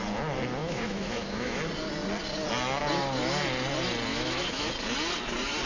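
Several two-stroke motocross bikes revving hard, very loud, their engine pitch rising and falling rapidly as the throttles are worked, with more than one engine heard at once.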